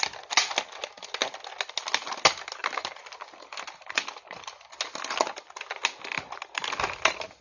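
Rapid, irregular clicks and taps of hard plastic as a Buzz Lightyear action figure is handled and its moving parts are worked.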